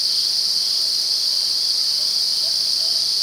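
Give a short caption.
Steady, high-pitched chorus of late-summer insects, crickets and the like, droning without a break.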